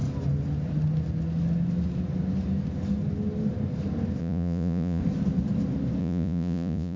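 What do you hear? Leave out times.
Interior of a Roslagsbanan X10p electric train pulling away from a station: the traction motors whine, rising in pitch as it gathers speed, over a steady rumble of wheels on track.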